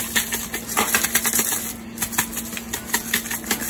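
Spice shaker being shaken over meat, giving irregular sharp clicks and rattles, the loudest about a second in. A faint steady hum runs underneath.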